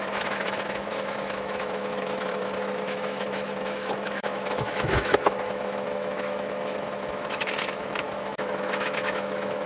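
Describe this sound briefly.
Repeated hand rubbing strokes on a 14-inch steel wheel rim, a continuous irregular scratchy rubbing, over a faint steady hum.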